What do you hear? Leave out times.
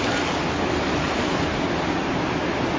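Fast-flowing river rushing steadily, a constant even roar of water.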